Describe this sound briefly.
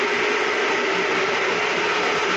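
Steady hissing background noise with a faint hum under it, unchanging throughout.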